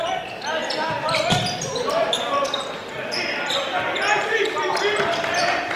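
Basketball game sounds in a large gym: a basketball being dribbled on a hardwood court, the voices of players and the crowd, and short high-pitched sneaker squeaks.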